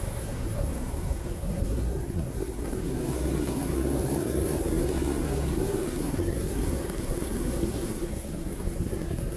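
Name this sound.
ATV engine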